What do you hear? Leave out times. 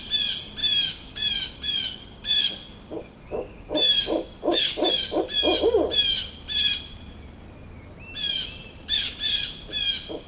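Barred owl calls. There are rapid runs of hoots and several drawn-out hoots that slide down in pitch.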